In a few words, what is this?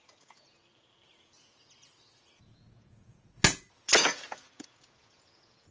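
air rifle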